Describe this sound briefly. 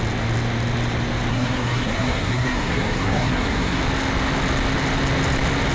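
Yamaha FZ1 sport bike's inline-four engine running at road speed.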